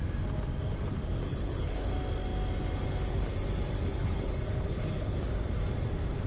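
Steady engine and wind noise of a motorcycle on the move, running evenly at a constant speed.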